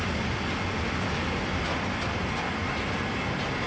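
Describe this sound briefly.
Freight train of sliding-wall covered wagons rolling slowly past with a steady rumble of wheels on rails.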